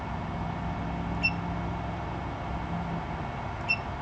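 Lerdge 3D printer controller's touchscreen buzzer giving three short high beeps, one for each press of the back button, over a low steady hum.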